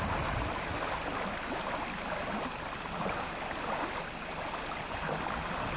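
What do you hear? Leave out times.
Fast-flowing river rushing steadily.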